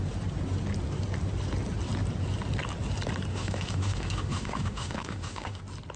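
Shiba Inu biting and chewing a paper face mask held in its paws: a run of short crackles and crinkles that grows busier after a couple of seconds, over a steady low hiss. The sound fades out at the end.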